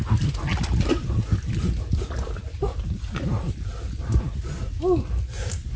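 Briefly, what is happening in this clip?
A man grunting in several short, effortful bursts and breathing hard as he climbs through mangrove branches. Underneath runs a constant low rumble with rustling and knocks from the climbing.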